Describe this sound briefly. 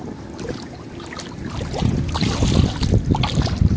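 Dry twigs and branches rustling and snapping, with water splashing as hands reach into a brush pile lying in a pond.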